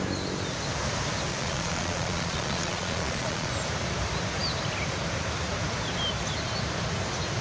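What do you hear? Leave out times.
Open-air ambience over harvested rice fields.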